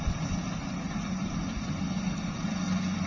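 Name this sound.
combine harvester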